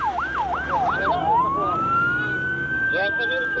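Emergency-vehicle siren, loud: four quick yelping sweeps in the first second and a half, then a slow rise into a long high wail that begins to fall near the end.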